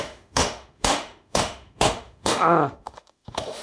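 A running shoe whacking a plastic Agfa VHS cassette against a wooden floor, about two sharp blows a second, six in a row, with a few weaker knocks near the end. The cassette holds up and does not break under the shoe.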